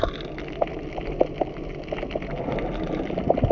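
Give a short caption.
Underwater sound picked up by a submerged camera: a gurgling, sloshing water hiss with many fine crackling clicks, and a faint tone that slides down in pitch several times.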